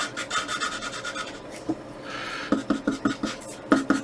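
Pencil scratching on graph paper in a run of short strokes while a structure is drawn.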